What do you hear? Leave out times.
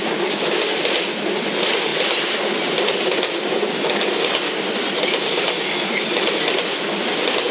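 Loaded container wagons of a long JR Freight train rolling past close by, their steel wheels clattering over the rail joints with some wheel squeal.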